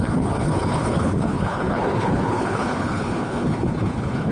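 Wind buffeting the microphone in irregular gusts over the low, steady drone of a convoy of Class 66 diesel locomotives approaching, with their two-stroke EMD V12 engines running.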